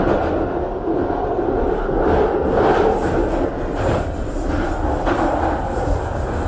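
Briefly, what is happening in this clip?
A London Underground Northern Line tube train, 1995 Tube Stock, running through a tunnel, heard from inside the carriage.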